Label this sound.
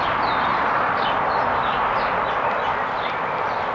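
bird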